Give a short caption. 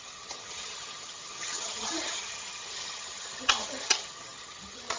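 Mutton and masala sizzling as they are dry-fried (bhuna) in a metal kadai on a gas stove before water goes in.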